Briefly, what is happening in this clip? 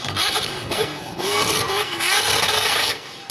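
Drift cars sliding at high rpm, engines revving up and down with tyres squealing and skidding. The sound changes abruptly a few times as one run cuts to another.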